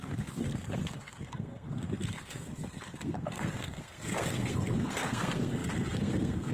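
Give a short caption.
Water sloshing and splashing against the side of a rowing boat under way, with wind buffeting the microphone.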